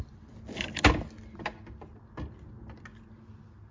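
Metal clicks and clanks of a pressure cooker's lid and handle being handled as it is closed up again, with one sharp clack about a second in and a few lighter clicks around it.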